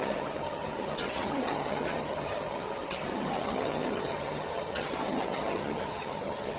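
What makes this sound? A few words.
stirring pot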